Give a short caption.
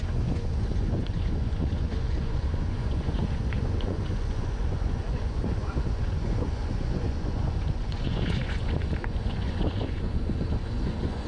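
Wind buffeting the microphone of a camera on a mountain bike being ridden, a loud steady rumble.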